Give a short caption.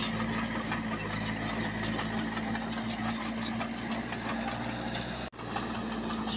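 Diesel engine of heavy earthmoving machinery running steadily, with a constant low engine note and mechanical clatter.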